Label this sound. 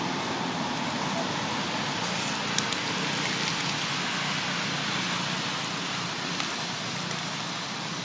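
traffic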